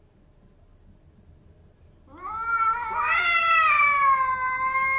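Domestic tabby cat's long, drawn-out threat yowl, starting about two seconds in and held at a steady pitch, rising slightly near the end. It is the warning call of a cat in a face-off with a second cat.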